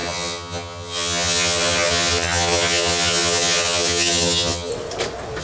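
Water tap running into a sink, starting about a second in and shutting off near the end.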